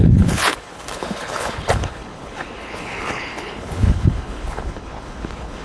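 Footsteps on a gravel and dirt driveway: a burst of low thumps at the very start, then quieter steps with a few faint knocks.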